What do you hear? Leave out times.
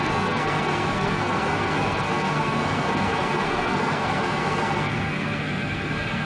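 Ultrasonic cleaning tank running with its water circulation pump: a steady hiss of churning water and motor hum under several high, steady whining tones.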